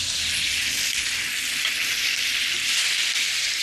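Chicken strips sizzling as they sear in hot oil in a stainless steel skillet over high heat: a steady hiss with a few sharp pops, the loudest about a second in.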